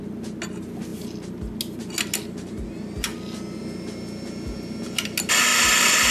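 Metal clinks and taps of an espresso portafilter being handled, then near the end an espresso grinder starts up and runs steadily, grinding coffee beans into the portafilter.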